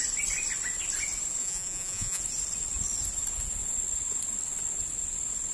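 Insects, such as crickets, trilling steadily in one continuous high tone, with a few faint short chirps in the first second.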